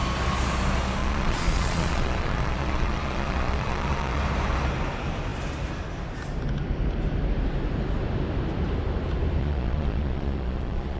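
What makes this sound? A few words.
traffic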